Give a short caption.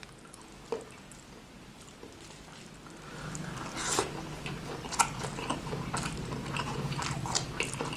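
Close-miked chewing of a mouthful of rice and Samyang spicy noodles.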